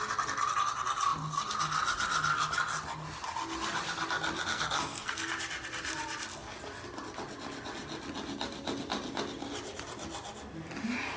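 Teeth being brushed with a manual toothbrush: fast, scratchy scrubbing of bristles against the teeth. The scrubbing is strongest for the first half and then grows softer.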